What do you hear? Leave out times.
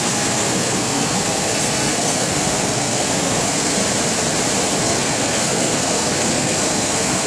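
River water pouring over a low weir into white-water rapids: a steady rushing of fast water.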